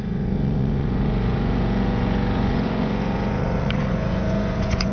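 Small boat's outboard motor running steadily at speed while the boat is under way.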